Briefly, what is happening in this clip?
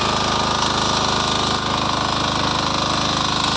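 Power weeder's small engine running steadily under load as its tines work the soil to form beds.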